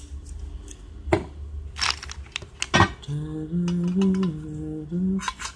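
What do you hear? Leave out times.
Steel TV wall-bracket parts clinking and knocking as they are handled, with a handful of sharp metallic clicks.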